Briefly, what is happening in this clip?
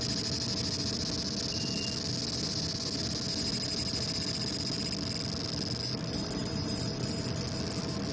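Laser engraving machine running as it burns a design into a cork phone case: a steady machine hum with a high whine.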